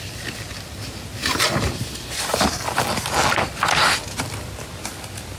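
Paper rustling and handling of a large picture book as a page is turned: a few short, soft rustles over about two and a half seconds, the loudest near the end.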